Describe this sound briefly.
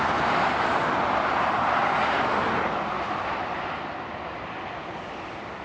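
Motorway traffic of lorries and cars passing below: a steady roar of tyres on the road.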